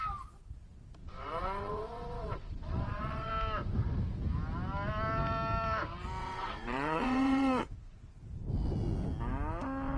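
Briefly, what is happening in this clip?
Cattle mooing: about five long calls one after another, several rising and falling in pitch.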